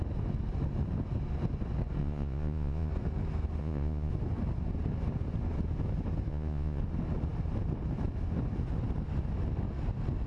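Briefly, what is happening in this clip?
Motorcycle engine running steadily while riding along a road, with wind rushing over the microphone.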